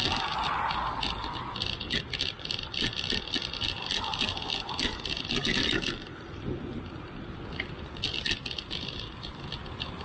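Bicycle riding over pavement: frequent small rattles and clicks from the bike over bumps and cracks, over a steady rumble of tyres and wind, with a denser run of louder knocks about six seconds in as it crosses rough patched asphalt. Cars pass on the road alongside.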